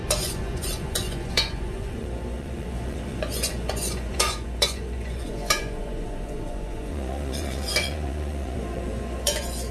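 Spoon clinking and scraping against a glass baking dish while creamy sauce is spread over lobster, with about a dozen sharp, irregular clicks.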